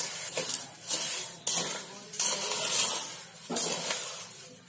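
Wooden spatula stirring wet granulated sugar in a metal pot, with a gritty scraping stroke roughly every three-quarters of a second.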